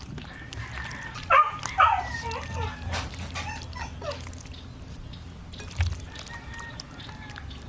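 A dog yelping: two loud yelps between one and two seconds in, then fainter calls.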